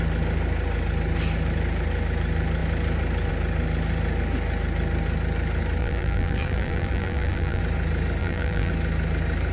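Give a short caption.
Steady low machine hum, with a few faint ticks over it.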